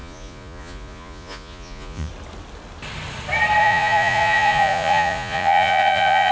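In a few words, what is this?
steam whistle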